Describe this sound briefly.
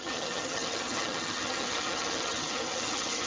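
Anar (flower-pot firework) spraying sparks with a loud, steady, jet-like hiss.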